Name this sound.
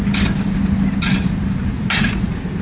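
garden tool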